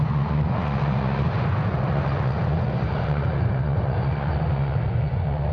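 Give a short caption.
Boeing C-17A Globemaster III's four Pratt & Whitney F117-PW-100 turbofans spooling up to takeoff power.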